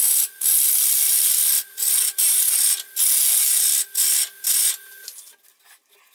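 Turning tool cutting a spinning madrone-and-walnut bowl blank on a wood lathe: a loud hissing shear in runs of about a second, broken by short gaps, over the lathe's steady motor hum. A little after five seconds in the cutting and the hum stop and it falls nearly quiet.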